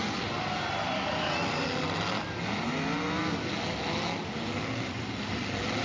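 Many car engines in a full-size demolition derby revving and running together, a loud steady din of overlapping engine notes rising and falling as the drivers accelerate and back off.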